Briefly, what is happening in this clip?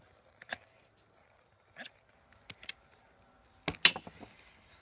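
Scattered handling clicks and knocks.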